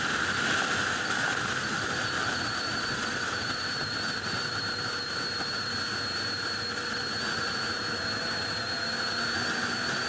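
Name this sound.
wind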